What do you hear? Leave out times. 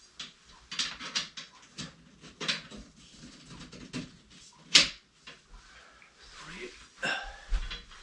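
Metal hoop tubing of a paramotor cage being handled and slotted together: scattered clicks, knocks and rattles of the tubes.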